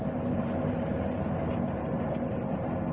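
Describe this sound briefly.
Motor-driven screw oil expeller running steadily while pressing peanuts: a continuous mechanical hum with several steady tones.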